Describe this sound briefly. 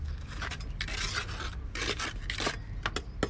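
A hand trowel scraping in several short strokes across wet concrete in a steel block mould, smoothing the top.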